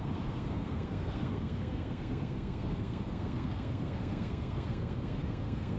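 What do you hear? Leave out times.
Steady rushing wind and tyre noise from a car cruising at freeway speed, heard from a camera mounted on the car's hood with wind buffeting the microphone.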